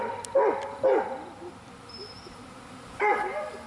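A dog barking: three short barks in quick succession, then a pause and another bark about three seconds in.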